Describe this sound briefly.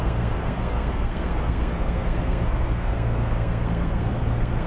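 Steady city street noise, traffic and wind on the microphone.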